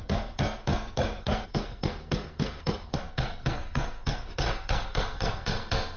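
Hammer striking metal in a rapid, steady rhythm of about four blows a second, knocking the tightly held copper windings out of an electric motor's steel casing.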